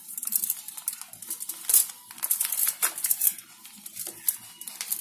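Aluminium foil crinkling in irregular rustles as hands peel a set chocolate rainbow off the foil.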